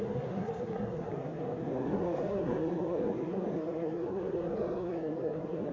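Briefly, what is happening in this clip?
A Peterbilt semi truck's diesel engine heard from inside the cab while driving slowly.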